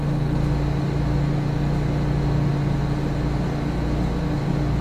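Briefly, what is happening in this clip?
A steady low hum with a faint high-pitched whine above it, unchanging throughout.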